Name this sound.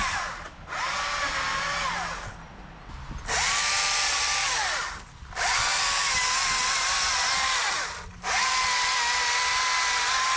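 chainsaw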